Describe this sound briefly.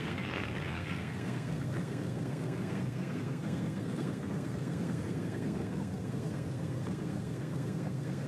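Steady low rumble of an atomic bomb explosion.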